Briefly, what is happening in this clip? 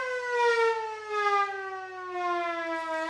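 Hand-cranked all-metal portable siren wailing with a wavering tone. Its pitch falls, climbs back up as it is cranked again.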